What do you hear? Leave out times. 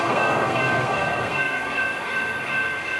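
Grade-crossing warning bells ringing steadily throughout.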